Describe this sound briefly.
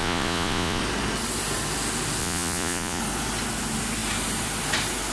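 Hot spring coiling line running, a steady industrial machinery din with occasional clicks and knocks as a red-hot steel bar is fed through its roller conveyor.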